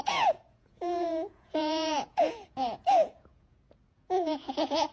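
A baby babbling and laughing in short bursts of voice, some held and some falling in pitch, with brief silent gaps between them.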